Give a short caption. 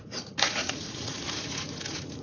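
Thin plastic film and sauce sachets being peeled and torn off natto containers: crinkling with sharp clicks.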